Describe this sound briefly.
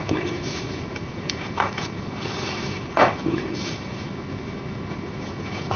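Card and scoring tool handled on a scoring board: a few scattered sharp taps and clicks.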